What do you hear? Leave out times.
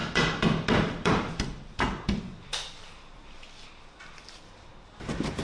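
Large two-handled curved knife chopping garlic and parsley on a cutting board: quick runs of sharp knocks as the blade strikes the board.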